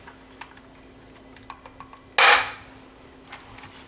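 Plastic tail fin of a 1984 G.I. Joe Cobra Rattler toy being pressed into place: a few faint clicks of plastic being handled, then one sharp snap a little past halfway as the piece seats.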